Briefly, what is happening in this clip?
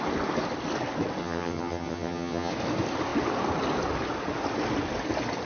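Steady rushing noise of sea water and wind at the shoreline.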